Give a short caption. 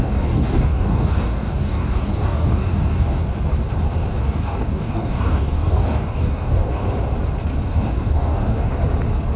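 Freight train passing close by, its cars rolling on the rails in a steady heavy rumble, with wheels clacking over the track here and there.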